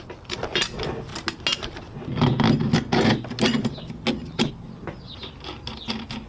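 Irregular metallic clicks, clinks and knocks from a coilover being assembled by hand: the coil spring, washers and aluminium top mount are slid and seated onto the shock body and shaft.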